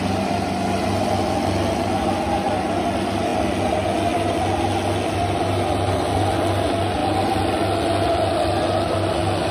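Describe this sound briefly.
Two diesel farm tractors, one a Sonalika, running hard under heavy load as they pull against each other in a tug-of-war: a steady deep engine drone with a wavering higher note.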